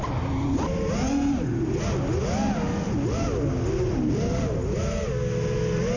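TBS Source One FPV quadcopter's brushless motors and DAL T5040 propellers whining in flight. The pitch rises and falls continually as the throttle is worked through flips and turns.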